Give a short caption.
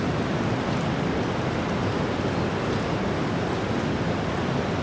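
Whitewater rapids of the upper Niagara River rushing in a steady, unbroken roar of water.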